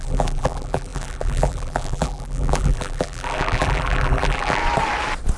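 Footsteps on a hard tiled store floor, with sharp taps as a small rubber ball is kicked and rolls and bounces along ahead, several taps a second. About three and a half seconds in, a hiss with a faint wavering tone runs for about two seconds.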